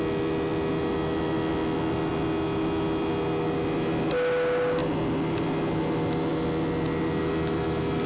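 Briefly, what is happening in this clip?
Jet airliner's engines heard inside the cabin during the climb after takeoff.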